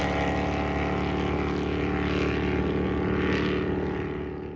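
A high-performance boat engine running steadily at speed, with water hiss. It fades out over about the last second.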